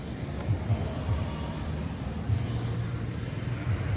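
Outdoor ambience: a steady, high-pitched drone of insects such as crickets, with an uneven low rumble underneath.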